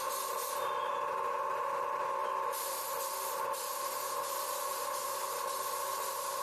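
Compressed-air spray gun hissing steadily as it sprays finish, over a steady machine hum. The hiss thins out for about two seconds, starting about a second in.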